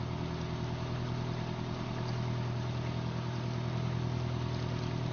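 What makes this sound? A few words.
boat engine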